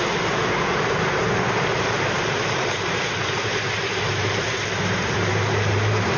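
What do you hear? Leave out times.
Motor vehicles driving through flood water on a street: steady splashing and churning of water thrown up by the wheels over a low running engine hum.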